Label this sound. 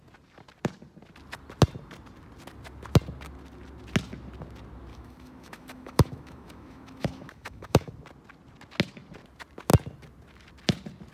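soccer ball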